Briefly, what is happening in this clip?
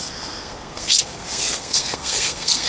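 Carbon fishing pole being shipped out by hand.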